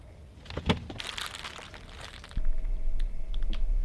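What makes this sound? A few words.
bubble wrap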